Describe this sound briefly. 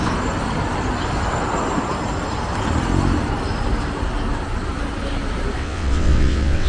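City street traffic.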